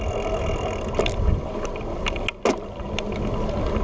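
Bicycle riding along a tarmac lane: steady rumble of tyres and wind on the bike-mounted action camera's microphone, with a few light clicks and a brief dip in the noise about two and a half seconds in.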